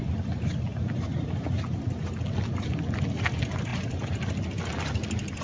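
Footsteps on a dirt forest trail and the rattle of a mountain bike being pushed uphill by hand, with a fast run of ticking from the bike near the end.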